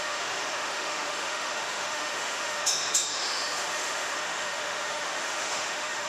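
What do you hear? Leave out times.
Steady whir of running machine-shop machinery with several steady tones, and a few light metal clinks as tooling is handled at a lathe's tool post.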